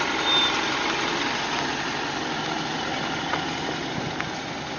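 Mercedes-Benz GLC 250 4MATIC SUV's four-cylinder engine running at low speed as it crawls onto a rutted sand track, the sound slowly fading as it pulls away.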